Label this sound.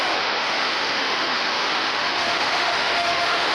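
noise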